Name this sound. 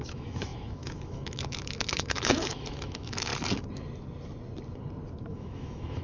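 card pack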